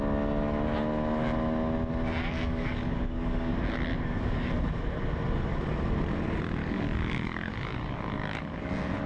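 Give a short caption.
Yamaha YZ125 two-stroke single-cylinder dirt bike engine revving up and easing off again and again as the bike rides along, with wind rumbling on the microphone.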